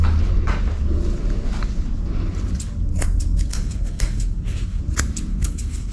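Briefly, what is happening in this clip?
Grooming scissors snipping through a dog's coat in quick, irregular runs of sharp clicks.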